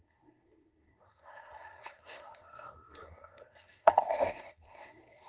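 A rooster crowing once, one long drawn-out call lasting a couple of seconds. About three and a half seconds in comes a short, loud burst of noise.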